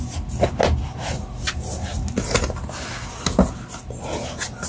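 Hands handling a closed aluminium 2009 15-inch MacBook Pro, pressing its case back together: scattered light clicks and rubbing, with two sharper knocks, one about a second in and one at about three and a half seconds.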